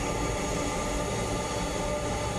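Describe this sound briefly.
Jet airliner engines running at low taxi power.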